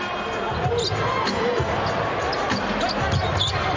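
Basketball being dribbled on a hardwood court, short bounces over a steady arena background noise.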